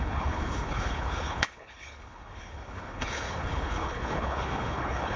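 Steady outdoor background rumble with a deep low hum. Near the middle a single sharp clap or snap cuts through, after which the sound drops away sharply and builds back up over about a second and a half.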